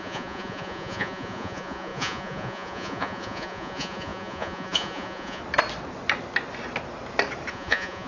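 Small metal clicks and taps of a screwdriver and steel lathe parts being handled during disassembly. They come at irregular intervals, about one a second at first and closer together from about halfway, over a steady background hiss.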